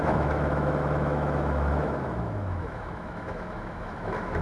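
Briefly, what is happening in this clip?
Backhoe loader's engine running as the machine moves, its revs rising and falling several times.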